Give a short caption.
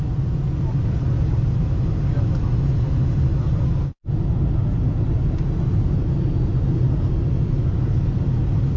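Steady low cabin rumble of a Boeing 747-400 on final approach, heard at a window seat beside the wing: engine and airflow noise.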